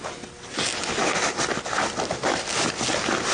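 Hands rummaging in a 5.11 Moab 10 nylon sling bag: irregular rustling and scuffing of the fabric and its contents, starting about half a second in.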